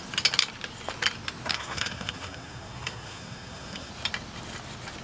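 Clicks and clinks of the shock-corded metal pole frame of an ENO DL Lounger camping chair as it is pulled apart at its hub connectors, the loose poles knocking together at irregular moments.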